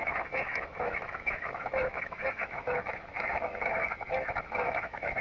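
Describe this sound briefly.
Indistinct voices and background noise played back through the small speaker of a handheld media player, tinny and narrow with no clear words.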